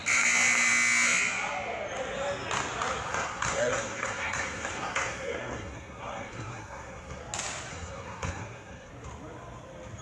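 A gym scoreboard buzzer sounds once, lasting about a second, just after the start. Then a basketball is dribbled on the hardwood floor amid sharp shoe squeaks and crowd voices in an echoing gym.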